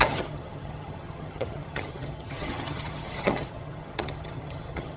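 Plastic airline tubing being pulled hand over hand through a hole in a car's trunk, dragging taped wiring behind it: scattered scrapes, rubs and clicks as the tube slides through and knocks about.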